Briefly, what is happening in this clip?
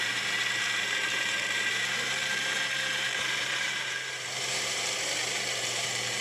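Bench drill press running steadily with a motor hum, its bit boring into a plastic bottle cap clamped in a machine vise.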